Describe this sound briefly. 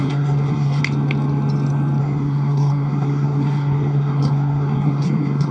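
Steady drone of the International Space Station's cabin fans and life-support machinery, a constant low hum under a noise-like rush, with a few light clicks and knocks from handling as she moves through the hatch.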